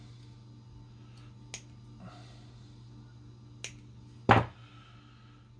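Small sharp clicks from hand work fitting a replacement capacitor onto a circuit board, its leads being bent and handled: a few light clicks and one louder snap about four and a half seconds in, over a steady low hum.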